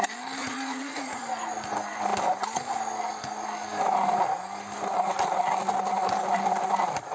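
Hand-held immersion blender running in a glass jar of homemade chocolate spread, a steady motor whine whose pitch rises and dips a few times as the load on the blade changes, with scattered short clicks. It is blending oil into milk, sugar and cocoa, which thickens the mixture.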